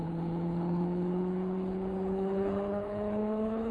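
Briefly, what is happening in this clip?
Car engine heard from inside the cabin at speed on a track, its note rising and falling with the revs.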